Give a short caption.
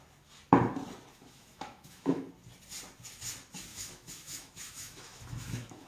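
Wooden rolling pin rolling out a sheet of pasta dough on a wooden board: quick back-and-forth rubbing strokes, with a few sharper knocks of wood on wood.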